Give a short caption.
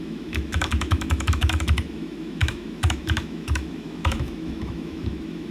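Typing on a computer keyboard.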